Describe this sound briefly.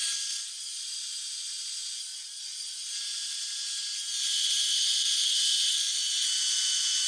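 Marvel metal-cutting bandsaw running through thick-wall steel tubing.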